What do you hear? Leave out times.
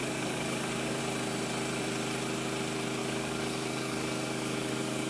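Woodland Mills HM130MAX portable band sawmill running at a steady pitch, its gas engine driving the band blade as the saw head travels along a Douglas fir timber.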